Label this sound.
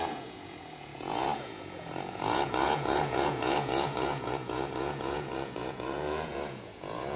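model airplane engine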